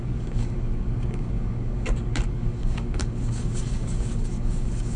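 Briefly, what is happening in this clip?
A stack of Bowman baseball trading cards being flipped through by hand, one card at a time: soft, scattered clicks and slides of card against card. A faint steady low hum runs underneath.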